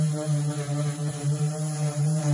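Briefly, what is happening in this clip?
Cordless random orbital sander with 120-grit paper starting up and running with a steady hum.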